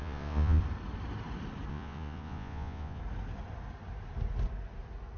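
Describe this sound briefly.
A car driving, heard from inside the cabin: a steady low rumble of road and engine.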